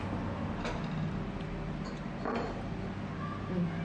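Two light clinks of metal spoons and forks against ceramic plates, one about a second in and a louder, ringing one about halfway through, over a steady low hum.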